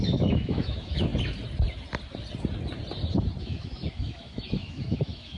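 Birds chirping in short sweeping calls over irregular low thuds and rumbling.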